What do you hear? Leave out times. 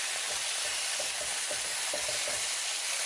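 Pork pieces sizzling on a round slotted Korean barbecue grill plate: a steady hiss with small crackles and pops.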